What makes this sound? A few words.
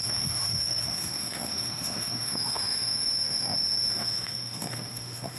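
insects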